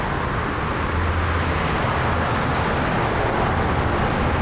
fahrzeugresonanzen in autotunnel unter gleisweg - hauptzufahrtsstrasse, mittags
soundmap nrw:
topographic field recordings, social ambiences
huelsenstrasse, tunnel